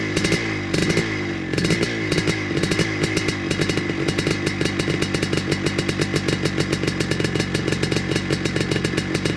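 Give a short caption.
1982 Husqvarna CR 430 two-stroke single-cylinder motocross engine running.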